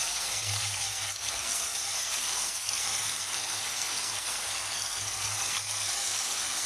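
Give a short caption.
Masala-coated anchovies deep-frying in hot oil.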